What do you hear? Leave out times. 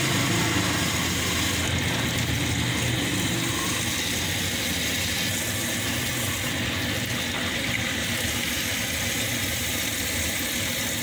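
Hose water gushing steadily through a Suzuki Wagon R's removed catalytic converter and splashing onto a concrete floor, flushing out the carbon that had fully blocked it. A steady low hum runs underneath.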